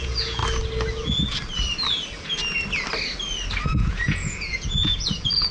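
Several birds chirping and singing: many short whistled notes and slurred calls overlapping. A few dull thuds of footsteps on the wooden boardwalk planks, the loudest about three and a half seconds in.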